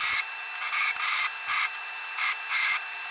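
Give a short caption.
Belt grinder running, with a thick drilled steel plate pressed against the sanding belt in about eight short passes; each pass is a louder rasp over the grinder's steady hiss.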